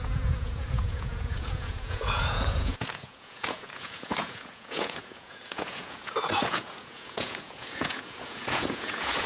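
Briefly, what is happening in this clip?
Flies buzzing around a freshly killed goat carcass.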